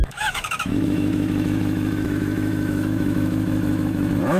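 Motorcycle engine idling steadily, with one quick throttle blip near the end, the pitch rising and falling.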